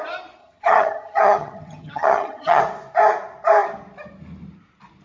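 A dog barking over and over, about two barks a second, the barks fading away after about four seconds.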